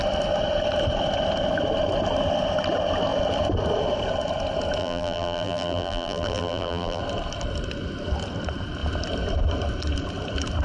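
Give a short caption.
Muffled underwater sound picked up by a submerged camera over a coral reef: a steady hum with many scattered clicks and crackles.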